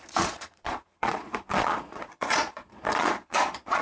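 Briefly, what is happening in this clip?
Clear plastic packaging bag crinkling as hands handle it: a soft rustle first.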